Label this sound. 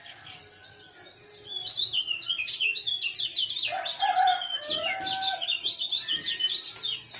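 songbird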